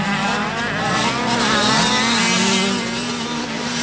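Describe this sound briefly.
Several 50cc two-stroke motocross bikes racing, their high-pitched engines revving up and down constantly as riders accelerate and back off around the track. A steady low drone runs underneath.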